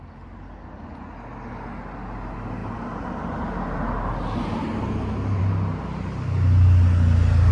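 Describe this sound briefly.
Outdoor ambience: faint bird chirps and a few sharp clicks.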